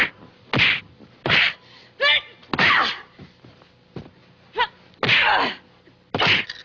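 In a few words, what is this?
scuffle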